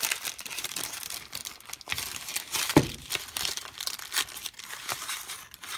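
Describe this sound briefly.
A printed paper cheese wrapper being crinkled and torn as hands unwrap it and peel back its labelled flap: a continuous run of crackles with a few louder snaps.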